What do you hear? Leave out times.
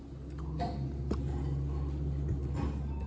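A spoon clicking a few times against a plate, over a steady low hum.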